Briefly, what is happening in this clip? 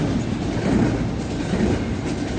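Double-stack intermodal container train rolling past at speed: steel wheels clicking in a steady rhythm over rail joints and a junction switch.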